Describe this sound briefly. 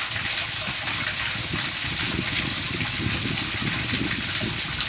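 Steady rain falling, an even dense hiss, with a low rumble underneath.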